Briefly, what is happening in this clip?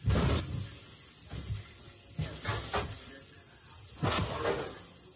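Pans knocking and clattering as one is pulled out of a kitchen cabinet: a few separate knocks.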